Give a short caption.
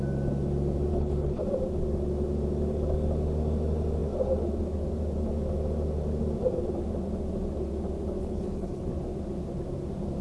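Kia Sportage (QL) race car's engine and road noise heard inside its cabin.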